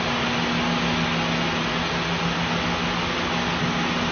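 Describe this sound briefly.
Crepe TFO (two-for-one) yarn twisting machine running at speed, its many spindles making a steady dense whir with a low, even hum underneath.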